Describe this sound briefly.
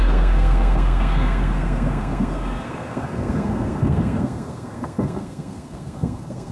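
Rolling thunder with rain.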